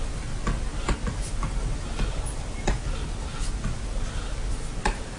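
Stylus tapping and scratching on a writing tablet as words are handwritten: a run of irregular light clicks and ticks, a few a second.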